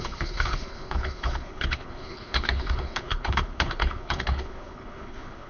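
Typing on a computer keyboard: a quick, irregular run of keystrokes that stops a little over a second before the end.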